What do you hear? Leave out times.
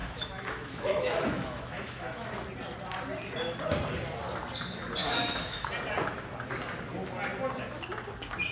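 Ping-pong balls clicking sharply off paddles and tables in irregular runs, from this rally and several others going on at once, over the chatter of voices.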